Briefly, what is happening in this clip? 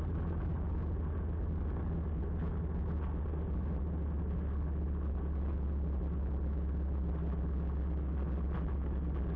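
Motorcycle running at a steady speed, its engine note loud and unchanging with no revving or gear changes, over a dense rush of riding noise.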